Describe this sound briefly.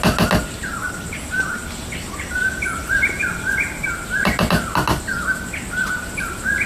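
Small birds chirping over and over.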